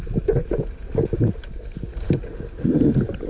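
Muffled underwater noise picked up through a camera housing. Irregular low rumbling and short knocks of water movement and handling as a speared fish is pulled in on the spear line.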